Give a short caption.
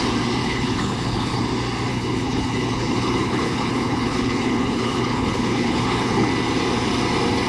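Diesel engine of a Caterpillar CB-634C tandem drum roller running at a steady speed as the roller drives over packed dirt, growing somewhat louder as it comes closer.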